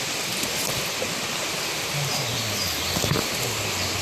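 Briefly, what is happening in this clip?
Outdoor woodland ambience.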